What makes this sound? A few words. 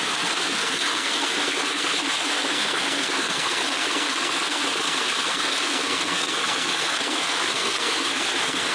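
waterfall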